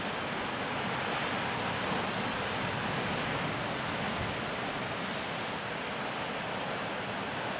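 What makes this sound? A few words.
ocean surf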